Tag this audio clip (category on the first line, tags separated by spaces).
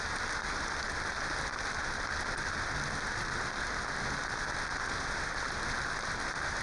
Soundscapes > Nature
field-recording raspberry-pi sound-installation Dendrophone weather-data data-to-sound artistic-intervention phenological-recording natural-soundscape modified-soundscape alice-holt-forest nature soundscape